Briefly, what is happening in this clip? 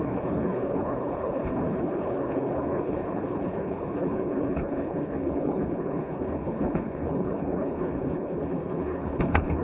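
Car driving, heard from inside the cabin: steady road and engine rumble.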